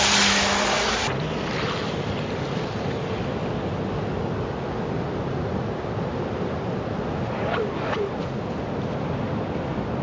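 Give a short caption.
Steady rush of river water over rapids.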